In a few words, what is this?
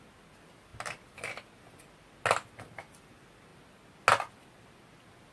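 plastic packaging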